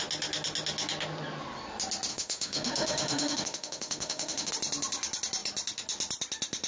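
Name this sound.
stone scraping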